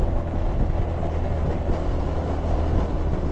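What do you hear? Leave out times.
Honda Super Cub 110's air-cooled single-cylinder four-stroke engine and exhaust running steadily as the bike cruises along the road, heard from the rider's seat.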